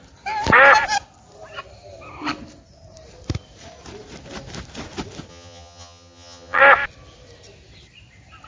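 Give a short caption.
Domestic geese honking.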